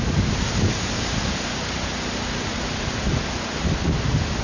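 Hurricane-force wind rushing through trees and palm fronds, a steady loud hiss that strengthens about half a second in, with gusts buffeting the microphone in low rumbles.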